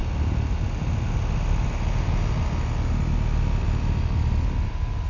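A 2-ton, 14 SEER American Standard Silver Series central air conditioner condenser is running. Its top fan blows hot discharge air up across the microphone, giving a steady, gusty rumble.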